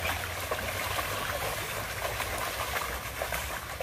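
Creek water running over a shallow rocky bed: a steady rushing with small scattered splashes and a low rumble underneath.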